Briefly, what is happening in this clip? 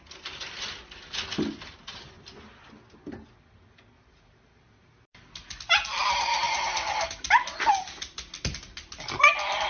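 Shiba Inu vocalising in a series of drawn-out, wavering whines and yelps, the loudest sound here.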